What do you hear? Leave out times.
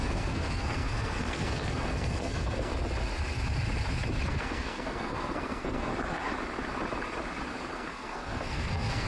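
Mountain bike riding down a dirt trail at speed: wind rushing over the bike-mounted camera's microphone, with steady trail noise beneath.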